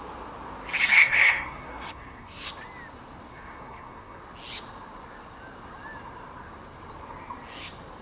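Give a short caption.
Grey treepie calling loudly.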